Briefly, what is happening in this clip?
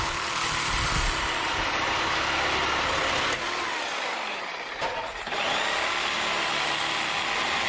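An engine running steadily close by, loud and even.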